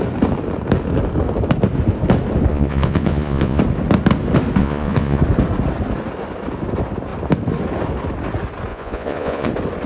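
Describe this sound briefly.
Daytime Kerala fireworks (vedikettu).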